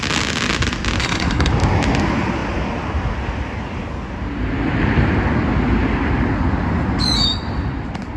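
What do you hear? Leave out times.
Fireworks going off at ground level.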